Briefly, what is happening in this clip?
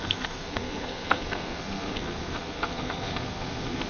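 Chihuahua mother licking her newborn pups as they nurse, a run of small irregular wet clicks and smacks.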